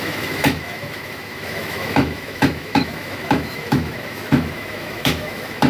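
Meat cleaver chopping goat meat on a wooden log chopping block: nine sharp strikes, one about a second in, then a run of eight quick chops about every half second.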